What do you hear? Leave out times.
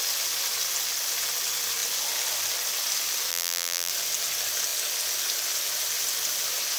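Cubes of silken tofu shallow-frying in oil in a frying pan, giving a steady sizzle.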